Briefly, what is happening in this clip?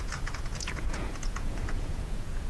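Computer keyboard being typed on: a faint, irregular run of key clicks.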